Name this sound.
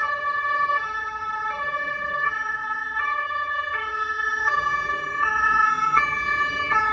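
fire truck siren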